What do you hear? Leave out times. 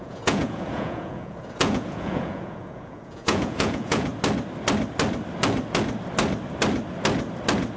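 Shipboard gun firing single rounds at a target on the water.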